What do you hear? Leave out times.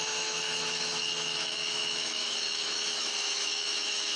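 Small wet tile saw's motor running at a steady high whine while a piece of petrified wood is held against the blade.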